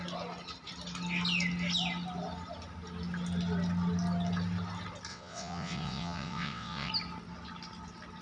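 Birds chirping, with two sharp falling calls about one and a half and two seconds in, over a low steady hum that comes and goes.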